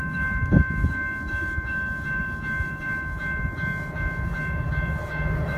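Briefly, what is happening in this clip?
Railroad grade-crossing warning bells ringing steadily for a train approaching the station, with low wind rumble on the microphone.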